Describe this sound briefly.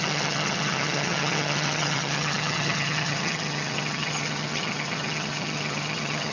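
Kubota tractor's diesel engine running steadily as the tractor drives up, growing a little louder.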